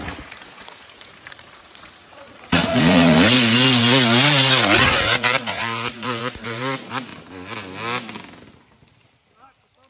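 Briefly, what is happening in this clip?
Hard enduro dirt bike engines revving hard in repeated bursts, the pitch rising and falling as they work under load up a steep, root-covered climb. The engine sound comes in three stretches.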